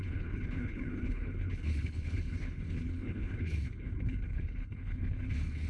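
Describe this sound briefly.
Piaggio X9 Evo maxi-scooter's engine running at a steady cruise, heard on board.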